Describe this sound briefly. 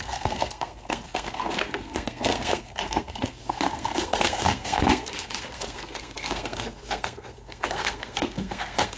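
Hands handling packaging and toy parts in a cardboard box: rustling and crinkling of plastic wrap and paper, with irregular small clicks and knocks as pieces are moved.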